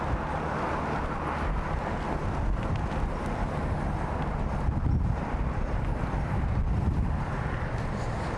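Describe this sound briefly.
Continuous rushing road and wind noise from riding along a paved street, with a steady low hum running underneath at times.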